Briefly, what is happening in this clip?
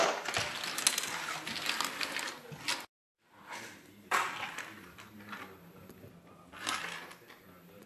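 Black dominoes clattering and clicking against each other and the wooden floor as they are knocked over and pushed together by hand.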